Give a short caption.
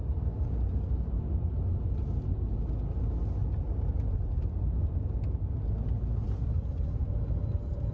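Tata Safari SUV driving, heard from inside its cabin: a steady low rumble of engine and tyre noise.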